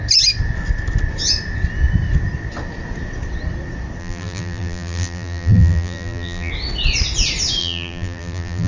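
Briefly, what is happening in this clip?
Female yellow-bellied seedeater (papa-capim) calling.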